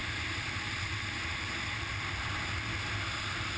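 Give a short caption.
Steady, loud rush of freefall airflow over the flying camera's microphone during a wingsuit flight: continuous wind noise with a deep rumble underneath.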